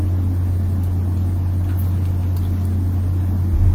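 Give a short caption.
Steady low electrical or room hum.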